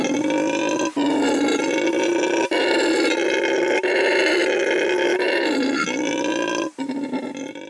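Howler monkey howling: a long, loud, deep roar broken by brief gaps every second or two, fading out near the end.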